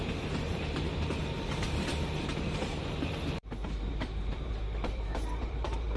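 Narrow-gauge passenger train running, heard from inside the coach: a steady low rumble with the wheels clicking over the rail joints. The sound drops out for a moment about three and a half seconds in and comes back with a deeper rumble and faster clicks.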